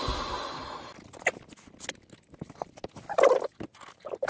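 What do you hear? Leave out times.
Typing on a MacBook Air laptop keyboard.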